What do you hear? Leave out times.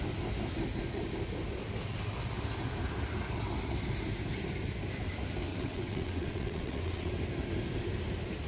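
Freight train of flatcars loaded with waste containers rolling past close by: steel wheels running on the rails, a loud, steady rolling noise without let-up.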